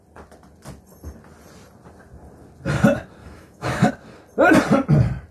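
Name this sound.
person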